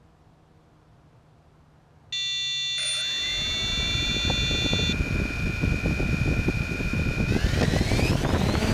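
Quadcopter drone's electric motors starting abruptly about two seconds in, then running with a steady whine and propeller rush. Near the end the whine rises in pitch as the drone throttles up to lift off.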